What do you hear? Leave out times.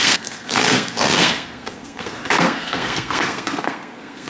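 Plastic courier mailer bag crinkling and tearing as it is pulled open.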